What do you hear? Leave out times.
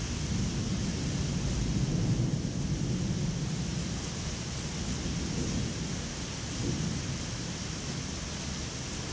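Thunder rumbling continuously, swelling and fading, over a steady hiss of rain.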